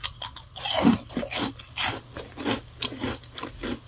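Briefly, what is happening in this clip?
Close-up crunching and chewing of a crisp chocolate-dusted crescent bread snack.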